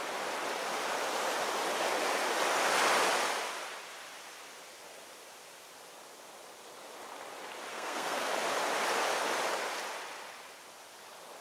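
Small Baltic Sea waves washing up on a sandy beach: two swells of surf, each building and falling away, several seconds apart.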